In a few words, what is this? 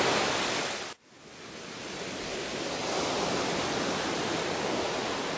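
background noise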